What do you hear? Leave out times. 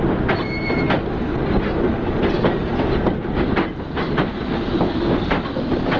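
Union Pacific streamlined passenger cars rolling past, steel wheels clicking irregularly over rail joints under a steady rumble.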